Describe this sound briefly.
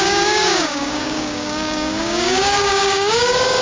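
FPV quadcopter's brushless motors and propellers whining, heard from the onboard camera, the pitch rising and falling with throttle.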